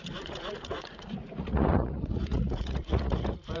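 Wind gusting on the microphone as a low rumble, much louder from about halfway through, with faint voices in the background.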